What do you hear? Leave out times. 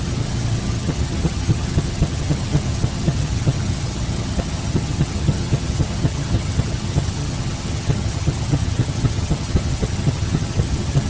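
Film projector running.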